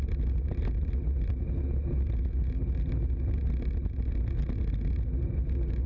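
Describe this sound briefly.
Steady, loud wind rumble buffeting the microphone of a camera riding on a moving road bike.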